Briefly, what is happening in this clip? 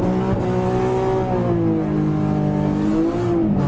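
Nissan 350Z's V6 engine and exhaust heard from inside the cabin while driving, the engine note rising and falling with the throttle.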